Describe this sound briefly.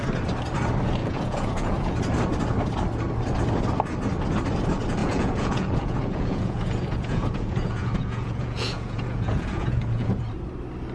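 Cab noise inside a Holden RC Colorado ute driving a rough dirt track: a steady low engine and tyre rumble with a constant rattling and knocking from the body and interior as it goes over the bumps.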